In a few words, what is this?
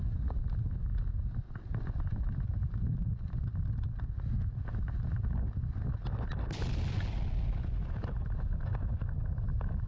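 sled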